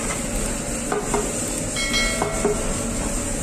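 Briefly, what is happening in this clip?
Diced onion sizzling as it sautés in a frying pan, with a metal spoon stirring and scraping against the pan in scattered clicks.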